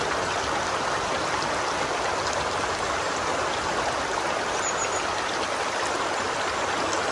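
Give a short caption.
Shallow stream running over stones and pebbles: a steady, even rush of flowing water.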